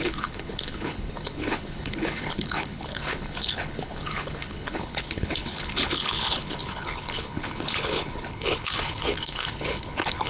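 Close-miked crunching and chewing of crisp deep-fried snacks, a run of crackly bites with the loudest crunch about eight and a half seconds in.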